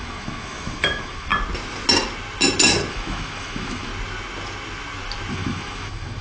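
Tea glasses and dishes clinking on a set table: about five light clinks with short ringing between a half and two and a half seconds in.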